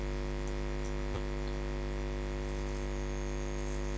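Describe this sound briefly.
Steady electrical mains hum, a low buzz with many overtones, picked up on the recording.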